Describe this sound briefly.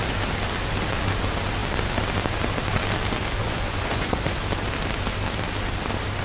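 Steady hiss and crackle of an old film soundtrack, with scattered clicks and a low hum.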